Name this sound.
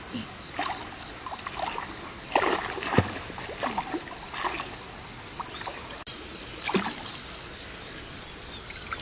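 water splashing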